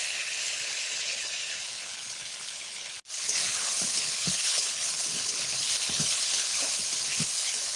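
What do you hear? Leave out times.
Tomato pieces tipped into hot oil in a steel kadai, sizzling loudly, with a metal spatula stirring and scraping the pan.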